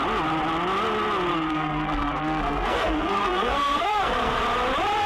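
The twin electric motors of an RC catamaran running at speed, heard from a camera on the hull. Their whine dips in pitch about one to two seconds in, then climbs again near the end as the throttle changes. Underneath is a steady hiss of water spray.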